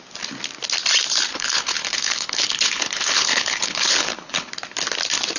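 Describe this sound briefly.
Foil wrapper of an Upper Deck hockey card pack being crinkled and torn open.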